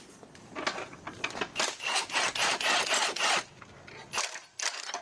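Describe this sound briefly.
Cordless impact gun rattling on bolts at the engine block in a run of short bursts.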